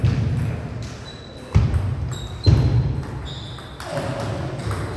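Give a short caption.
Table tennis rally.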